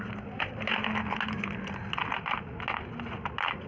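Loose slate pencils clicking and clattering against each other as hands stir through a tub heaped with them: a dozen or so sharp, irregular clicks.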